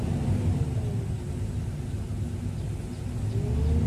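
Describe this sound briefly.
Excavator's diesel engine running under load, heard from inside the cab.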